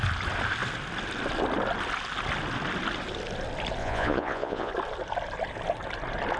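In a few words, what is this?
water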